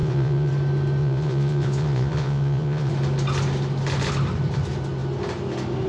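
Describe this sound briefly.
Inside an Iveco Urbanway 12 natural-gas city bus under way: engine and road noise.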